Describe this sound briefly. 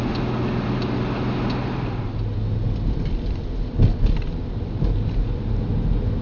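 Road noise and engine hum inside a moving car.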